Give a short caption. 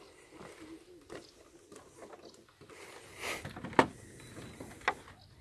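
Footsteps and knocks on the wooden planks of a floating dock: scattered light steps.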